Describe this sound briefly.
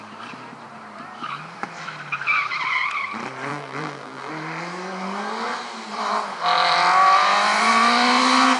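Peugeot 205 rally car engine revving hard through the gears, its pitch climbing and dropping again and again with the shifts and lifts.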